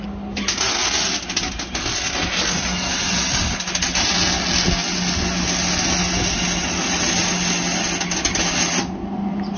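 Electric arc welding on steel reinforcement plates under a car: a steady crackling sizzle starts about half a second in and cuts off about a second before the end.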